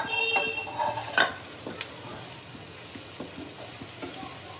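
Wooden spatula stirring and scraping onions, green chillies and spices frying in oil in a non-stick frying pan, with a steady sizzle. The spatula knocks against the pan a few times in the first two seconds.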